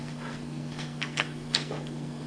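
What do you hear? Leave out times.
Martial arts uniform swishing and rustling and bare feet moving on foam floor mats during a karate form, a scatter of short swishes and soft taps.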